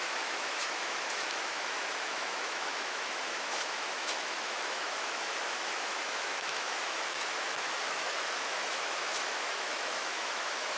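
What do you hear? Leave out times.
Mountain stream rushing in a rocky gorge: a steady, unbroken rush of water.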